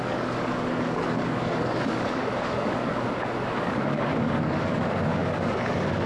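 Steady low machinery hum of the passing Great Lakes freighter Kinsman Enterprise, with wind rushing on the microphone; the hum changes pitch about three and a half seconds in.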